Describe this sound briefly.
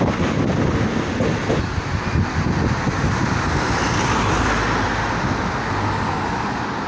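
Alstom Régiolis regional train pulling out of the station and passing close below, a loud, steady running noise that swells and fades.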